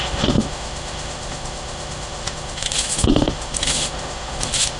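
A few light clicks and one sharper knock about three seconds in, handling noises at a desk, over a steady electrical hum, with short hissy rustles around the knock.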